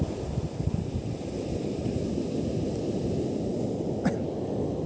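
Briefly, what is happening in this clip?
Surf breaking and washing up a sandy beach, with wind rumbling on the microphone.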